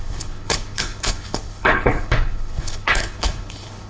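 A deck of tarot cards handled and shuffled by hand: irregular soft slaps and clicks of cards knocking together, about three a second.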